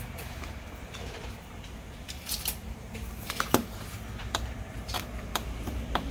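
Small scattered clicks and scrapes of a hand tool worked along the edge of a phone's metal frame, scraping off old adhesive residue, with one sharper click about three and a half seconds in. A low steady hum runs underneath.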